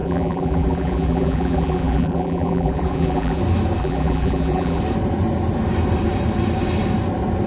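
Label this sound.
airbrush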